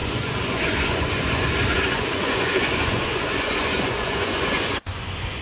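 Steady low rumble and hiss of outdoor noise, with a brief cut in the sound about five seconds in.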